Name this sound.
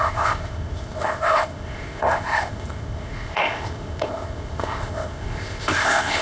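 knife chopping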